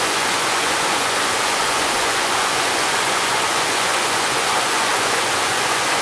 五峰旗瀑布, Jiaoxi Township, Yilan County - Waterfall
Waterfalls and rivers
Zoom H2n MS+ XY